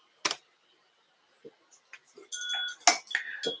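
Small metal fly-tying tools (hackle pliers against the vise) clicking: one sharp click about half a second in, then a brief ringing clink and a few more light clicks in the last second and a half.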